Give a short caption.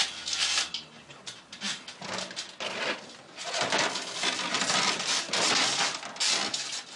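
Scuffling and rustling of two people wrestling on a trampoline mat, with irregular knocks and clatter as props, a board and a metal frying pan, are picked up and handled.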